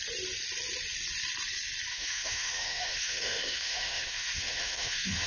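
Chopped tomatoes frying in hot oil in a steel pan, a steady soft sizzling hiss.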